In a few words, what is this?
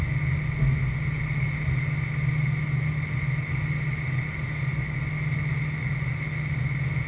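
rumble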